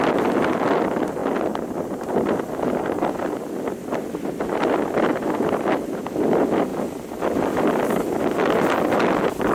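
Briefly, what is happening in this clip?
Storm wind buffeting the microphone over the steady rush of heavy surf breaking and washing up a sandy beach, rising and falling with the gusts.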